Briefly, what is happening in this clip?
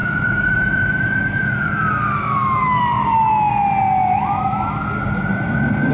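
Fire-department emergency vehicle's siren wailing.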